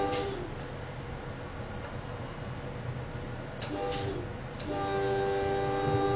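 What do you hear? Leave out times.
Electric commuter train's multi-tone air horn sounding four blasts in a long, long, short, long pattern, the signal for a grade crossing, over the steady rumble of the train running on the rails. The short third blast comes quickly before the last, longest one.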